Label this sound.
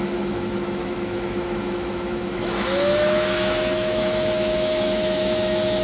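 vacuum cleaner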